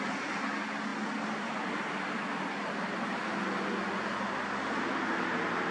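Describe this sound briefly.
Passing car traffic on a multi-lane road: a steady rush of tyres and engines that slowly grows louder.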